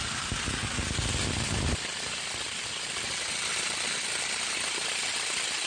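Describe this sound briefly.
Homemade electric corn grinder running, cracking dried corn kernels into grits: a steady grinding noise.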